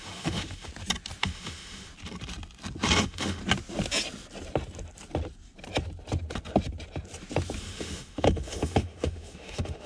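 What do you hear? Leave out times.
Handling noise: irregular scraping, rustling and plastic clicks of hands working a cabin air filter and its plastic housing under the dashboard.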